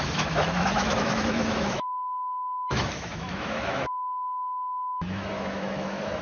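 Two censor bleeps, each a steady high beep lasting about a second, that blank out all other sound, about one and a half seconds in and again about three and a half seconds in. Background noise with a low hum runs between and around them.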